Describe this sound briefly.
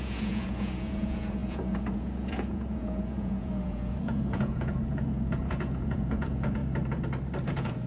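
Mini excavator's diesel engine running steadily.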